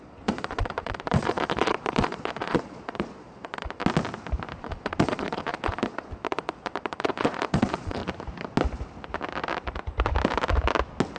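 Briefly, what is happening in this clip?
Aerial firework shells bursting in quick succession.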